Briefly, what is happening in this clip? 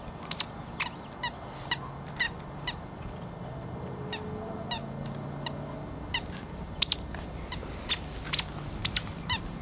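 A dog chewing a plush squeaky toy, squeezing out short squeaks again and again.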